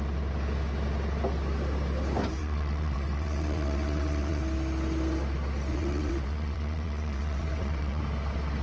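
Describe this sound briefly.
Skid steer engine running steadily, with a few sharp metal clanks.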